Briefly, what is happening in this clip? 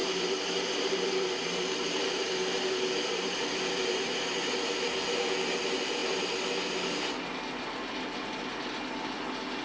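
Small metal lathe spindle spinning up and running steadily while a carbide CCMT insert turns the outside diameter of a free-cutting steel bar.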